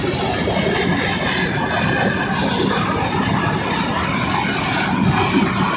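Motor-driven bladed water-lifting wheel churning canal water, a continuous rush and splash of water thrown up and falling back, with a steady low hum underneath.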